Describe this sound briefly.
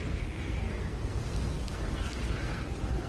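Gang-gang cockatoos calling.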